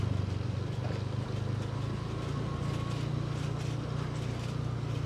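Small motorbike engine running steadily at low speed, with a constant low hum.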